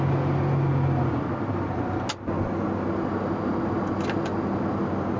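A John Deere tractor's engine running steadily, heard from inside the cab as a constant drone. A strong low note drops away about a second in, and there is a brief dip and a couple of faint clicks midway.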